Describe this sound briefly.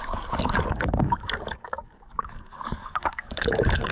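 Seawater sloshing and gurgling around a camera at the surface as it dips in and out of the water, with scattered sharp pops.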